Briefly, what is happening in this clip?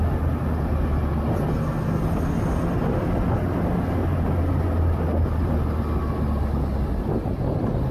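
Yamaha Tracer 900 GT's inline three-cylinder engine running at low, steady revs as the motorcycle rolls slowly.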